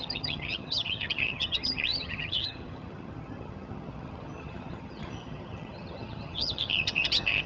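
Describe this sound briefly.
Birds chirping in quick, dense flurries of high twittering notes, in two spells, over a low background hiss.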